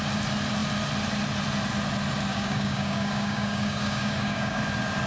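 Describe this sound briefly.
Claas Lexion 740 combine harvester working under load while cutting wheat: a steady engine drone with fainter high whines from its drives.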